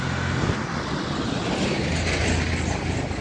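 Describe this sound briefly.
A motor vehicle drives past on the road.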